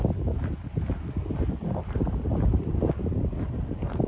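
Wind buffeting the microphone: an uneven, gusty rumble.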